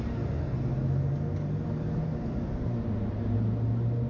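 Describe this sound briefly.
Steady low rumble of city street traffic, cars driving along the boulevard.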